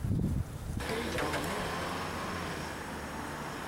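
Outdoor ambience: an irregular low rumble for about the first half-second, then, from about a second in, a steady even hiss with nothing standing out.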